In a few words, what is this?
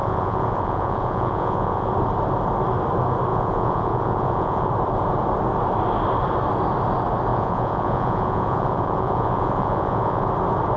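car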